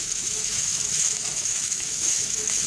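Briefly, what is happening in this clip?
Wooden spatula stirring and scraping basmati rice around a hot nonstick pan, with a steady sizzle from the pan and a swell of noise with each stroke.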